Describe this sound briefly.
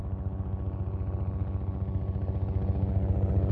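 Helicopter flying toward the listener, its rotor beating in a fast, even rhythm over a steady engine drone, growing steadily louder as it approaches.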